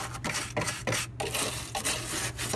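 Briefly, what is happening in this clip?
Small brush scrubbing hard mineral scale off the plastic surfaces inside an ice machine, in quick irregular rasping strokes with a few short pauses, over a steady low hum.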